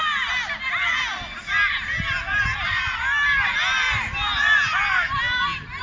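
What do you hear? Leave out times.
Many birds calling and chirping at once, a dense chorus of short, high-pitched overlapping calls that never stops.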